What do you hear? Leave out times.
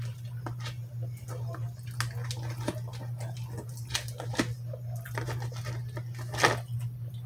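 A person chewing and eating sweet potato fries close to the microphone: many short, irregular clicks and mouth sounds over a steady low hum. One sharp click late on is the loudest.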